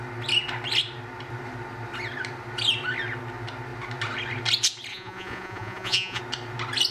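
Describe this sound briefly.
Budgerigars chirping and chattering in quick short calls.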